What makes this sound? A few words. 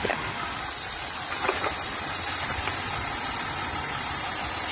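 insects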